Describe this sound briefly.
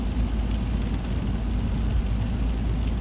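Steady rumble of a car's engine and tyres on a wet road, heard from inside the cabin in heavy rain.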